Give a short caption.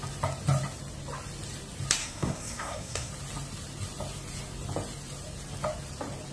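Vegetables and flour sizzling in a nonstick frying pan while a slotted plastic spatula stirs them. It scrapes and clicks against the pan at irregular moments.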